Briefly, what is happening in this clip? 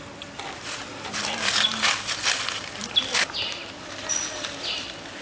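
Squid grilling on a skewer over charcoal embers.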